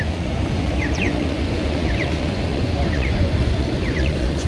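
Steady outdoor background noise: a low rumble with a general din, and brief faint high chirps scattered throughout.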